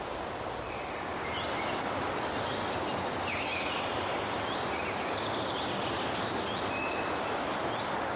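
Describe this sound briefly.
Forest ambience.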